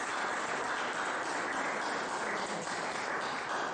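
Audience applauding, a dense steady clapping that begins to thin into separate claps near the end.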